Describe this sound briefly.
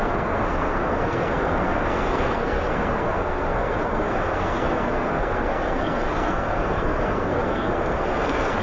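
Steady rushing noise of a boat moving over the water.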